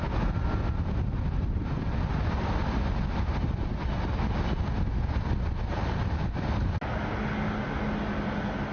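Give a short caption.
Airbus A319 jet engines on landing approach running low overhead and trailing away. After a break, a De Havilland Canada Dash 8 Q400 turboprop comes in and passes overhead, its propeller drone and high whine sweeping in pitch as it goes over.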